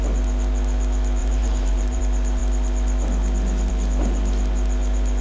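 Low, steady electrical hum with faint steady tones above it and a rapid, evenly spaced high-pitched ticking: background noise of the recording between spoken lines.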